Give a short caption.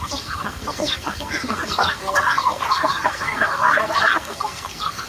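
A flock of Muscovy ducks and chickens calling softly over one another.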